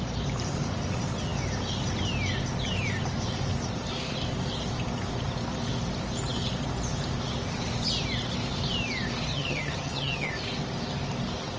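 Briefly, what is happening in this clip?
Water trickling and splashing steadily from a small homemade rock waterfall into a preformed pond basin.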